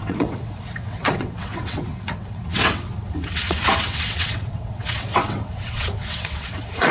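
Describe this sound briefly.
Steel cab door of a 1967 International Loadstar truck: light scuffs and knocks of someone climbing down out of the cab.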